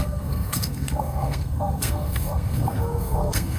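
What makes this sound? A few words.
knocking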